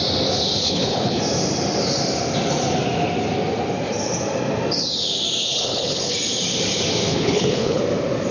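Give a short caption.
Go-kart driving on the track: a steady drone that rises and falls in pitch as it speeds up and slows, with a bright high hiss swelling several times.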